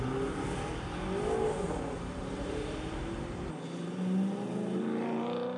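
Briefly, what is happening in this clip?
BMW 528i's N20 turbocharged four-cylinder engine pulling under acceleration, its pitch rising and falling, heard from inside the cabin over road rumble.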